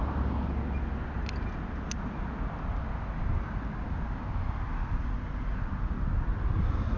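Steady low rumble of road traffic, with two brief sharp clicks about one and a half seconds in.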